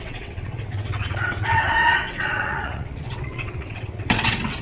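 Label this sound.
animal cry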